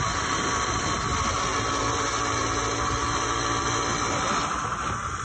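Small two-stroke bicycle engine kit running on a motorized bicycle under way, a steady engine noise that eases off slightly about four and a half seconds in.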